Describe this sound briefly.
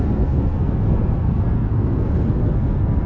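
Steady low rumble of a moving car on the road, with wind buffeting the microphone.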